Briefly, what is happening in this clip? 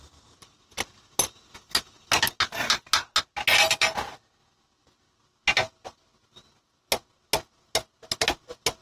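Irregular metallic clicks and clinks of hand tools working on a Jeep's front suspension while a 10 mm brake line fastener is undone.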